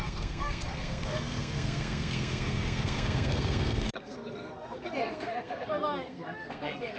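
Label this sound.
engine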